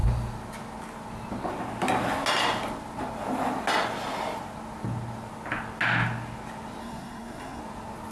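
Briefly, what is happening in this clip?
Small product boxes and packaging handled on a tabletop: scattered clicks, taps and rustles, with a few sharper knocks, as boxes are set down and opened and a small brushless motor and a bag of screws are taken out and handled.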